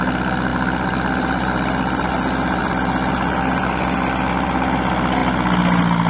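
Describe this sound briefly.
Massey Ferguson 185 tractor's four-cylinder diesel engine running steadily under load while pulling a rotary tiller through a flooded paddy on paddle-track wheels.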